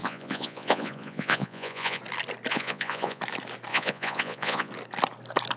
Sound effects > Animals
Dog Chewing
If some sounds are ASMR, this is the opposite. Recording of my dog eating dinner extremely close mik'ed with the Lom Usi. Definitely a weird one.